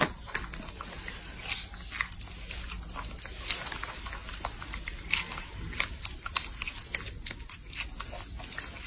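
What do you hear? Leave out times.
Baby macaque biting into and chewing a strawberry held to its mouth: many irregular small clicks and smacks of eating.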